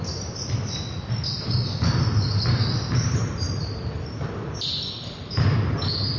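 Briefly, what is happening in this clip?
Basketball being played on a hardwood gym floor: the ball bouncing and sneakers squeaking in short, high chirps again and again, with a few heavier thuds.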